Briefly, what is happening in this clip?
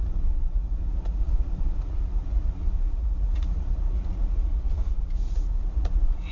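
Steady low rumble of a vehicle driving along a rough road, with scattered clicks and rattles.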